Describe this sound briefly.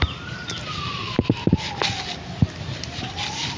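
Hands squeezing and mixing a thick batter paste in a steel bowl, with sharp clicks and taps against the bowl. Behind it, fainter, a siren wails.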